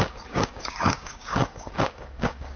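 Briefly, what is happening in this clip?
Colored ice pieces being bitten and chewed close to the microphone.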